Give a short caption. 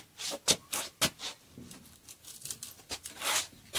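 Chisos No. 5 cowboy boots stepping and scuffing on a concrete floor.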